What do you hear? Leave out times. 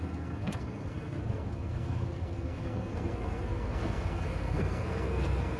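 Pontoon boat's outboard motor running steadily under way, with water rushing along the hull.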